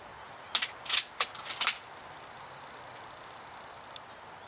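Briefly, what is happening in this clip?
Three shots from a Barra 1100Z .22 PCP air rifle.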